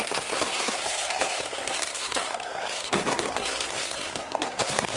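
Fireworks and firecrackers going off all around: a dense, continuous crackle of small bangs over a steady hiss.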